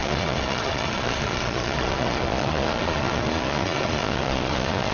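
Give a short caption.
Double-stack intermodal container cars rolling past close by: a loud, steady rumble of steel wheels on rail with clickety-clack from the rail joints. Thin squealing tones from the wheels run through it.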